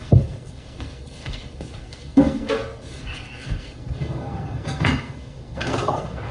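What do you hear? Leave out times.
Scattered kitchen handling knocks and clunks, like drawers and cupboards being opened and shut.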